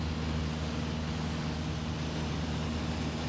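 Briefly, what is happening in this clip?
Piper PA-28-161's four-cylinder Lycoming O-320 engine and propeller running steadily in flight, heard inside the cabin.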